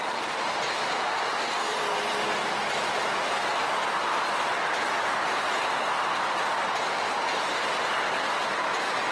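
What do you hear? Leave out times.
New York City Subway train running past on the Williamsburg Bridge's track, a steady, loud rumble and clatter of steel wheels on rails.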